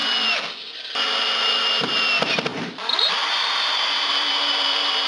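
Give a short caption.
Power drill driving wood screws down through a plywood deck into a wooden divider board.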